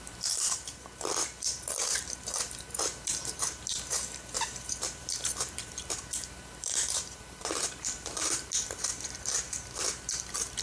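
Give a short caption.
A person eating close to the microphone: crisp crunchy bites and wet chewing at an uneven pace.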